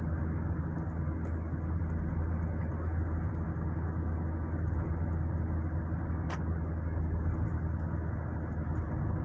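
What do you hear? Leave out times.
Steady engine drone and tyre-on-road noise inside a car's cabin at cruising speed, with a few faint rattles.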